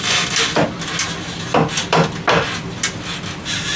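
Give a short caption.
Hammer tapping a wooden window-ledge frame into the drywall returns to seat it flush.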